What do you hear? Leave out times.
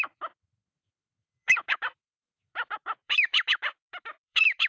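Female grey francolin calling. A few soft notes come first.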